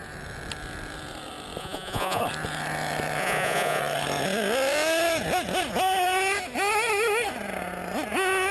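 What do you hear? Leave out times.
Small nitro engine of a 1/8-scale Team Associated RC8 buggy (LRP ZR.30) revving up and down over and over as the buggy is driven, its whine rising and falling in short bursts.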